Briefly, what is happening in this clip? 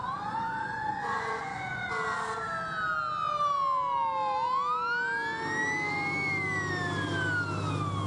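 Fire ladder truck's siren wailing, slowly rising and falling in pitch.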